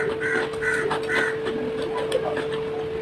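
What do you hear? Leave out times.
Eating by hand: fingers mixing rice on a plate and chewing, heard as small clicks over a steady hum.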